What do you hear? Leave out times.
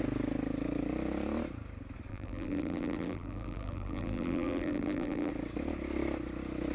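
Dirt bike engine revving up and down with the throttle as the bike is ridden along a rough forest trail, heard close from the rider's helmet.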